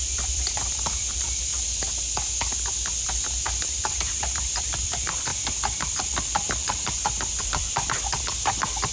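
A ridden horse's hooves striking a paved road in a quick, evenly spaced clip-clop. The hoofbeats grow louder near the end as the horse comes closer.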